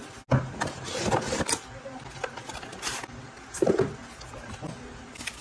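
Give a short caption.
Intermittent rustling and crinkling of plastic wrap, a plastic packing tray and paper leaflets being handled while unpacking a camera box. There are a few louder handling noises.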